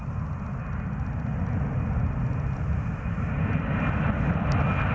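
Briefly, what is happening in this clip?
Airbus A330 twin turbofan engines at takeoff power: a low rumble that grows steadily louder through the takeoff roll and liftoff.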